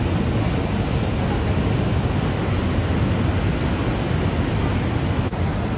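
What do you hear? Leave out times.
Waterfall and rapids: white water pouring over and between boulders, a loud, steady rush.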